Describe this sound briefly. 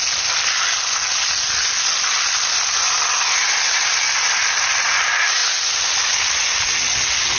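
Masala-coated jilebi fish (tilapia) shallow-frying in coconut oil on a hot dosa griddle, sizzling steadily.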